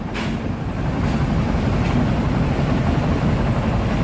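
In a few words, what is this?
reversing alarm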